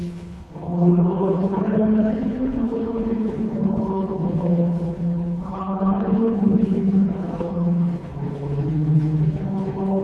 crkva gospe od karmela, novigrad, croatia - church sings at night
church with open doors at night, out and inside merge ...